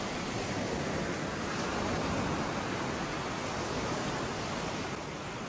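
Sea waves ambience: a steady rushing wash of water with no distinct breaks.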